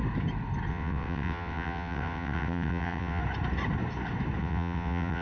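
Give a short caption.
Komatsu D85ESS-2 crawler bulldozer working, its diesel engine running steadily under load as it pushes soil and brush with the blade, with scattered clanks from the machine.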